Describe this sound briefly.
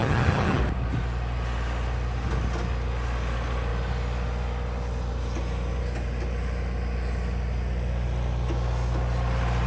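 Kubota tractor's diesel engine running steadily.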